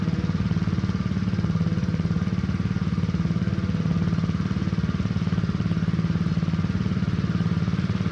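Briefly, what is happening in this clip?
Heavy diesel trucks running steadily, a low, even engine drone.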